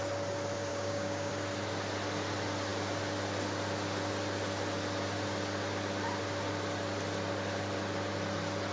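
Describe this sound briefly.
Vacuum cleaner running steadily, a constant motor hum with a hiss.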